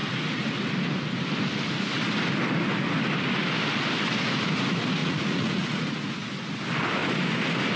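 Ocean surf: waves breaking and washing up the shore in a steady rushing hiss that swells and eases, with a fresh wave breaking near the end.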